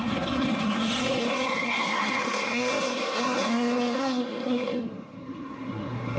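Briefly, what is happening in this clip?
Chrysler 426 Hemi V8 with dual four-barrel carburettors in 1968 muscle cars.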